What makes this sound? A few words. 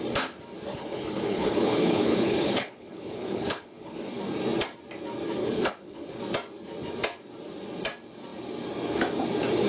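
hammer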